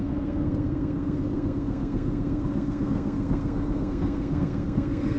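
Boat motor on a small inflatable fishing boat running steadily, a constant hum.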